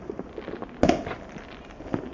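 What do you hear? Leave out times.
Distant consumer fireworks going off across a town: scattered bangs and pops with some crackle between them.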